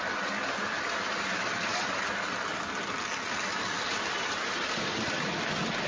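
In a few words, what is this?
model train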